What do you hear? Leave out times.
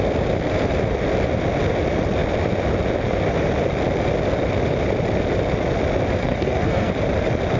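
Apollo Jet Star microlight trike in flight, its pusher engine and propeller making a steady, unbroken drone.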